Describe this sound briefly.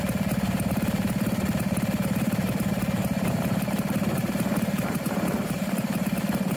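Two-stroke Lister 'Little Lister Light' stationary engine running steadily on its first run, a fast, even firing beat.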